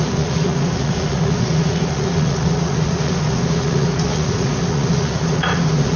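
Steady kitchen background noise: an even hiss with a low hum, and one short sharp click about five and a half seconds in.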